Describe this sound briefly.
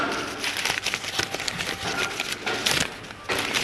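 Paper wrapping crinkling and rustling in irregular bursts as it is unfolded by hand from a new engine part.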